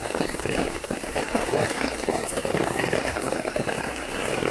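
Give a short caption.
Rain pattering on an umbrella held overhead: a steady, dense patter of drops with no break.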